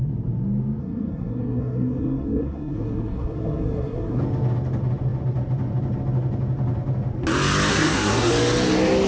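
Fox-body Mustang drag car's engine idling and blipping at the start line, heard muffled through the cabin of the silent electric Tesla Model S Plaid. About seven and a half seconds in, a loud rush of wind and road noise cuts in and the engine climbs in pitch as the cars launch.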